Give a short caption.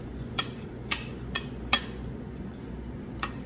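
Metal spoon clinking and scraping against a ceramic plate during a meal.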